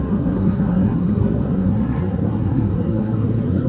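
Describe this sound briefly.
Steady low rumble and hum of outdoor background noise, with a few faint brief sounds over it.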